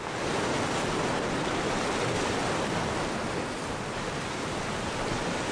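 Ocean surf washing steadily onto a rocky shore, fading in at the start.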